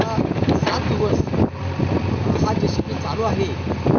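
A man talking in Marathi, over a steady low background hum.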